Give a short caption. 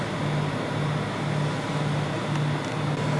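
Rolled-ice-cream machine's refrigeration compressor running under its frosted cold plate.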